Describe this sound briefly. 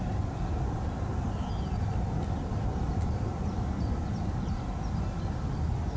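Outdoor ambience with a steady low rumble and faint bird calls.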